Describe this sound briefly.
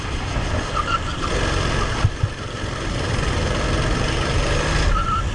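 Racing kart engine at full race speed heard from on board, its pitch rising in long glides down the straights and dropping back several times as the kart slows for corners, over heavy wind noise on the microphone.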